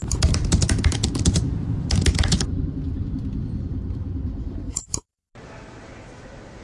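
Keyboard-typing clicks: a quick run of about a dozen keystrokes, a short pause, then a run of about five more, over a low steady rumble. Two sharp clicks about five seconds in, then a short dropout and faint background hiss.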